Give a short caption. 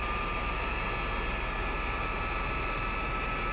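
Helicopter in flight, heard from inside the cabin: a constant low rumble with a steady high engine whine over it, unchanging throughout.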